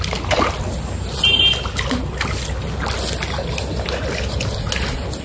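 A hooked fish thrashing at the water's surface on a pole line, making a run of irregular splashes.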